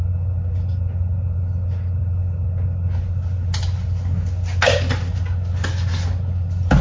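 Plastic supplement tubs being handled on a kitchen worktop: rustling, and two sharp knocks about four and a half and six and a half seconds in as tubs are set down and picked up, over a steady low hum.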